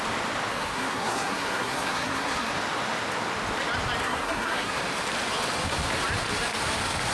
Soundscapes > Urban
Pioneer Square Seattle 2025-03-21 14.13.07
Recorded this with my Shure mic one spring day in 2025
Cars, City, Intersection, Karabegovic, Nurko, Public, Recoded, Seattle, Street, Traffic, Urban